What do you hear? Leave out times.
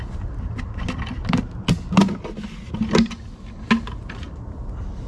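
Scattered sharp clicks and knocks of plastic being handled: one-gallon plastic feed buckets and their lids.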